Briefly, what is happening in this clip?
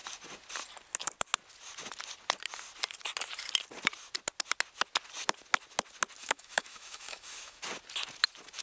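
Wooden boards being chopped and split into stakes on a chopping stump.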